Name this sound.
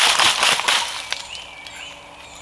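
turkey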